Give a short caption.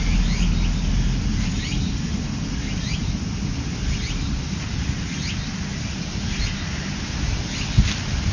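Outdoor park ambience.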